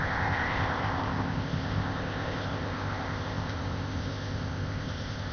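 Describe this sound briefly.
Car traffic on a city street, with vehicles passing over a steady low hum.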